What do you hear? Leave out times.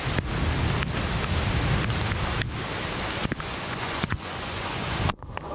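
Heavy downpour of a sudden summer thunderstorm: rain pouring steadily as a dense hiss.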